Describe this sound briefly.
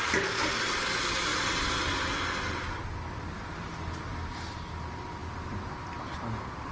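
Two sharp knocks.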